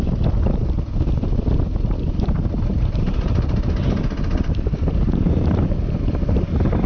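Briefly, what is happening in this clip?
Kawasaki KLR 650's single-cylinder engine running as the motorcycle rides along a dirt track, with wind buffeting the camera microphone.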